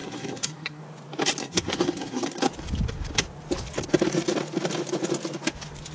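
Screwdriver turning out the small screws of a floor access panel in a light aircraft's cabin: irregular light clicks and scrapes of metal on metal as the screws are backed out and handled.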